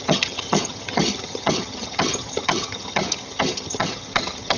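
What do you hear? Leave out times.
Large knife chopping small sticks of wood on a log block.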